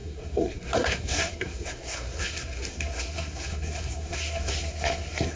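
Spoon stirring cornstarch into thick white glue in a clear plastic bowl: faint scraping and rubbing, with a few soft taps against the bowl, over a low steady hum.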